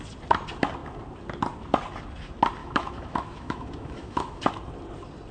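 A rubber handball rally, with the ball smacked by hand, hitting the wall and bouncing on concrete: about ten sharp, ringing smacks, often in quick pairs, that stop about four and a half seconds in.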